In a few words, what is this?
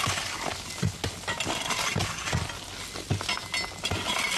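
clicking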